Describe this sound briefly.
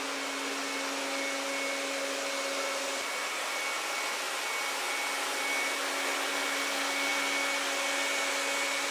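Robot vacuum cleaner running steadily.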